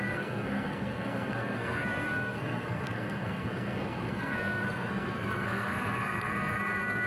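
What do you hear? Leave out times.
Model train's horn sound played through its speaker, sounded in several blasts of varying length.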